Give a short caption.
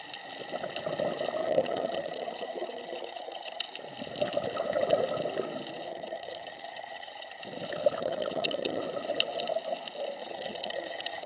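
Underwater scuba breathing.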